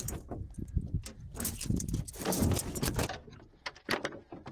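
Clattering and rattling knocks on a boat deck as fishing tackle and two freshly landed catfish on one line are handled. The clatter is dense for about three seconds, then thins to a few scattered clicks.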